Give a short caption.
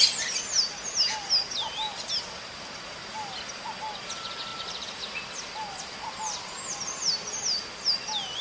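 Maritacas (small Brazilian parrots) calling outdoors, giving clusters of short, high, falling calls with quieter gaps between. Under them run a steady high whine and a softer, lower call that repeats throughout.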